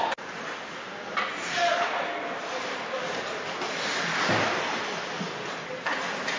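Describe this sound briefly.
Ice hockey game sounds in an indoor rink: players and onlookers calling out, their voices echoing, with occasional sharp thuds and knocks against the boards and glass.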